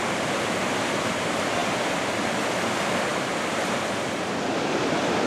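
Large river waterfall in full flood: loud, steady rushing of falling and churning water.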